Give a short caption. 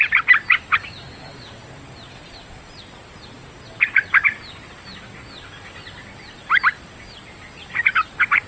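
A young yellow-vented bulbul (trucukan) calling in bursts of rapid chattering notes.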